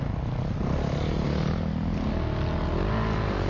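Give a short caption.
Motocross dirt bike engine revving, its pitch rising and falling again and again as it is ridden around the track.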